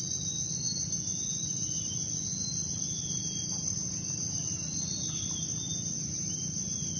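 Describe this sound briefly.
Insect chorus droning steadily at a high pitch, with many short, high chirps over it.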